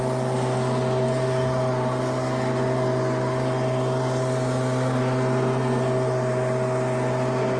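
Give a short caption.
Stihl two-stroke handheld leaf blower running steadily, blowing air across fallen leaves.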